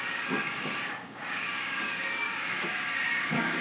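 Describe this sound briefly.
Haas VF-6 vertical machining center's table traversing on its ways, with a steady hiss and whine from the servo drives and the sliding steel way covers. There are several light knocks.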